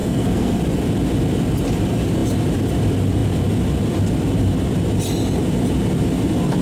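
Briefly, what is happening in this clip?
Steady low cabin roar of an airliner in flight, jet engine and airflow noise heard from a window seat.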